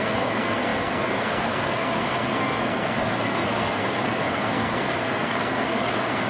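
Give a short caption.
Metal lathe running at slow speed under power feed while a pinch-type knurling tool's two opposed rollers press a diamond knurl into a one-inch bar: a steady mechanical whir with faint steady high tones.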